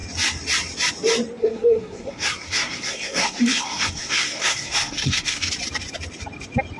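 Cucumber being grated on a metal box grater: rhythmic scraping strokes, about three to four a second, easing off for a couple of seconds past the middle and then picking up again.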